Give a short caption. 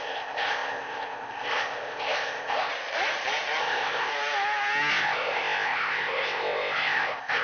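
Hillclimb motorcycle engine running at high revs as the bike climbs a steep dirt slope, the note wobbling up and down.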